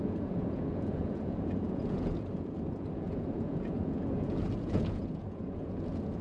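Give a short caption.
Steady engine and road noise heard inside the cab of a 1989 Chevrolet Scottsdale GMT400 pickup driving over a bumpy road, with a few light clicks and rattles from loose items on the passenger side, which might be the jack and spare-tire hardware.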